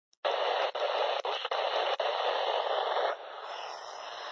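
Static hiss from a Midland weather-alert radio on a weak NOAA Weather Radio channel (162.525 MHz), with no clear broadcast coming through. The sound cuts out completely for about half a second at the start, then the hiss comes back with brief dropouts and turns quieter about three seconds in.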